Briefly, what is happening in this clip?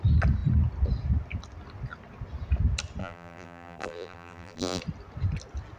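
Close-up wet eating sounds: chewing and slurping of khanom jin rice noodles in thick curry sauce.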